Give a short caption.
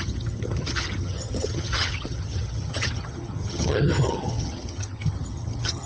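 Footsteps of a person walking through tall grass and brush at a steady pace, with the rustle of stems against legs.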